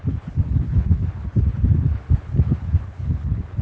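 Low, uneven rumbling noise on the microphone, with irregular short muffled bumps and no speech.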